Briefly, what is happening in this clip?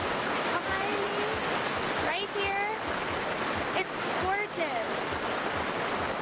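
Rushing water of a mountain creek cascading over rocks, a steady loud hiss, with a woman's voice in short bursts of talk and laughter over it.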